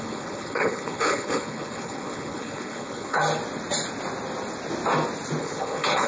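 A ping pong ball tapping and bouncing against a bathtub as a kitten bats it about: a string of light, irregular taps, some in quick pairs.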